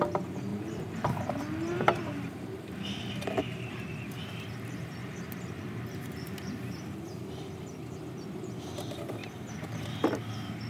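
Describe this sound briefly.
Scattered light clicks and taps, about eight in all, over faint outdoor background noise.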